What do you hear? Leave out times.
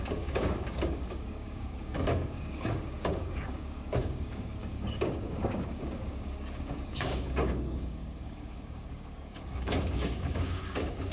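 Mack LE garbage truck with a Curotto Can arm, its engine running under repeated clanks and bangs as the arm grabs and tips a cart into the can.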